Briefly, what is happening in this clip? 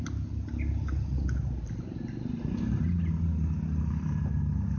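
Low, steady rumble of an engine running.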